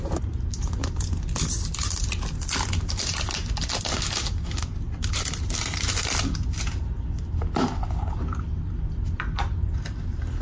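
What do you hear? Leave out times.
A yellow plastic toy capsule is handled and snapped open.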